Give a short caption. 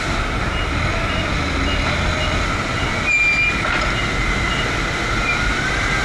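Forklift engine running while the forklift carries a bin of grapes.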